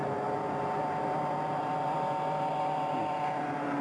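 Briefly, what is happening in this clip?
Racing powerboat engines running hard out on the water, several at once, their pitches wandering.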